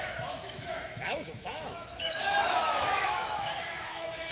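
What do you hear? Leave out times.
A basketball dribbled and bouncing on a gym's hardwood floor during play.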